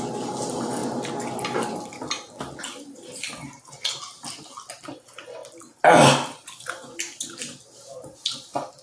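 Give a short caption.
Close-up wet chewing, lip-smacking and tearing of fried chicken eaten by hand: many short, irregular clicks and smacks.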